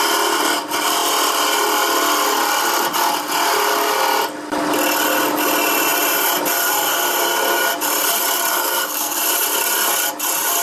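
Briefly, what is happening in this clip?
Turning gouge cutting into a large wood blank spinning on a lathe: a continuous scraping hiss of wood being shaved away, with a few very brief breaks now and then.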